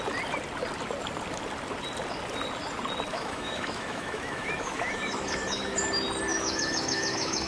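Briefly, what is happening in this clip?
Nature ambience: a steady trickle of running water, with birds calling in short, rapid chirping trills now and then.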